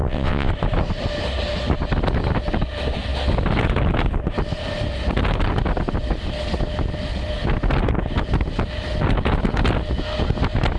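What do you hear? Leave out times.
Ride noise from a moving train, heard with wind buffeting the microphone: a constant low rumble with irregular rattling and clatter, and a faint steady hum under it.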